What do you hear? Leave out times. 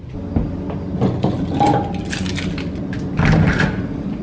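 A doorknob latch clicks.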